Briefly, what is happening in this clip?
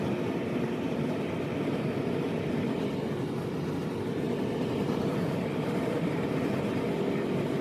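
Steady engine, tyre and wind noise inside the cab of a square-body pickup truck driving at highway speed.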